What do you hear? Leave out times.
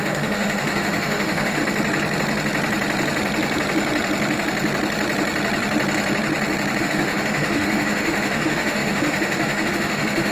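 A 36-grit bowl grinding disc spinning in a machine spindle and grinding across the face of a metal block, making a steady, loud grinding noise.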